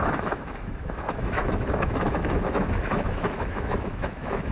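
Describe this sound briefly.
Mountain bike descending a muddy, rocky trail, heard on the rider's action camera: a continuous rumble of wind and tyres over wet ground, broken by frequent knocks and rattles as the bike jolts over rocks and roots.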